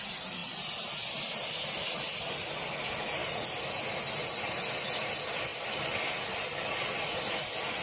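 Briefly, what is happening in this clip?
Gas torch flame hissing steadily while it heats the clamped cast-iron body of a bent Record 010 rebate plane so the bend can be taken out.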